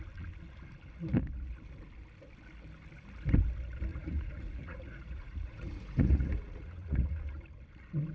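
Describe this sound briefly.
Water rushing and slapping against the hull of a Laser sailing dinghy as it sails through chop.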